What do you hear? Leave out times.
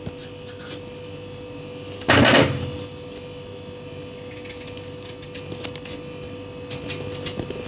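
Knife paring the tough rind and flesh of a honey squash held over a china plate.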